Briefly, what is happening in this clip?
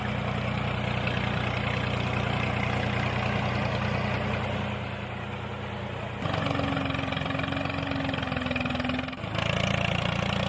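A tractor engine sound runs steadily at a low, idling pitch.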